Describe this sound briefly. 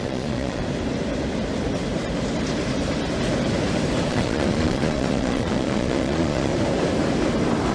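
A CSX freight train's empty coal hopper cars rolling past at track speed on welded rail: a steady rumble of steel wheels on the rails.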